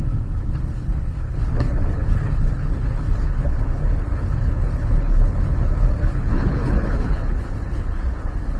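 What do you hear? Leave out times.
Steady low rumble of a car driving at highway speed, recorded by its dashcam: engine, tyre and wind noise, with a couple of faint ticks.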